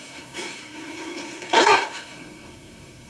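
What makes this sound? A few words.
cabinet hardware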